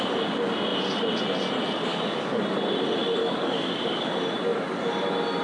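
Indistinct voices over a steady background din, with a faint, steady high-pitched whine running through it.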